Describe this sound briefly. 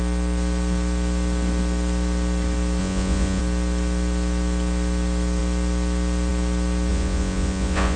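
Loud, steady electrical mains hum with a stack of buzzy overtones, unchanging throughout, with a few faint clicks.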